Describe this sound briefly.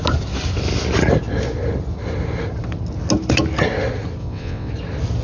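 Hands handling the plastic wiring connector at a VW Golf 7's brake light switch on the brake master cylinder: scattered sharp plastic clicks and rustling, over a steady low hum.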